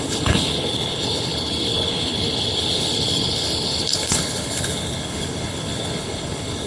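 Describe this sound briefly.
Mostly quiet background with a faint steady high-pitched tone, broken by sharp clicks of a handheld phone being handled.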